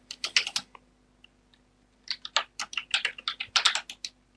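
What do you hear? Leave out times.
Typing on a computer keyboard.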